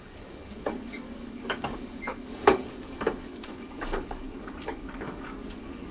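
Inside a JR East 719 series electric train: a steady low hum with scattered clicks and knocks, the loudest a sharp knock about two and a half seconds in.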